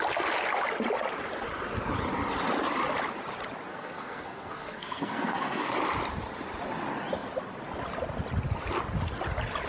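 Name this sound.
sea waves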